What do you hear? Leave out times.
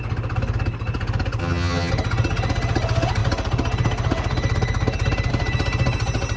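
Diesel tractor engine running close by with a steady, rapid knocking beat.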